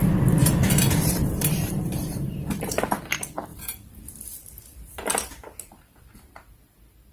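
Clinks and knocks of small glass and plastic powder jars and a thin metal spatula handled on a tabletop, several separate sharp clicks after a low rumbling noise in the first few seconds.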